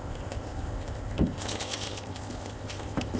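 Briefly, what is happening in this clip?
Steady low hum aboard a small boat.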